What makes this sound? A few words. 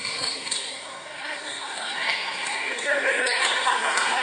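basketball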